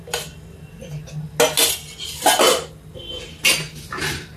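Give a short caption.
Steel spoon clinking and scraping against a stainless steel plate and thali as food is served out: a scattered run of sharp clinks.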